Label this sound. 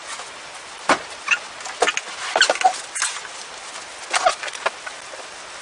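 furniture handling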